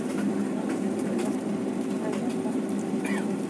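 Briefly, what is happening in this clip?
Steady drone of a jet airliner's engines and cabin air heard inside the passenger cabin while the plane taxis, with faint passenger voices.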